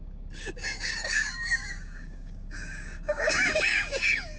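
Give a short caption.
High-pitched laughter in two bursts.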